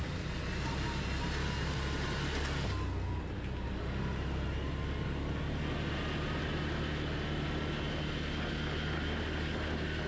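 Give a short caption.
Quad (ATV) engine running steadily while riding, with a constant rush of wind and track noise.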